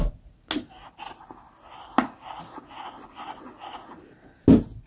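Marble pestle grinding chalk and acrylic powder in a marble mortar: a rhythmic gritty scraping, about four strokes a second, with short pauses. Several sharp knocks of stone on stone come through, the loudest a little before the end.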